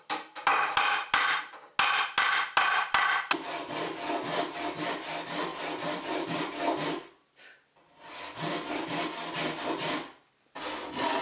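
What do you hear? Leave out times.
Handsaw cutting a wooden board with steady back-and-forth strokes.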